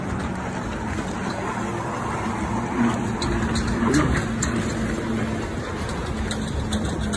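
Steady water noise on an open lake, with a low steady hum running through it.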